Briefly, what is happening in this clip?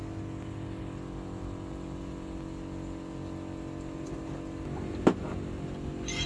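Steady mechanical hum of a running machine in the workshop.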